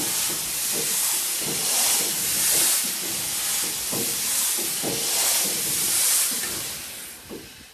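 EMD GP10 locomotive's two-stroke diesel engine being cranked over with its cylinder test cocks open: a loud hiss of air and moisture purged from the cylinders, pulsing in a steady rhythm a little faster than once a second, with low knocking underneath. The cranking stops near the end.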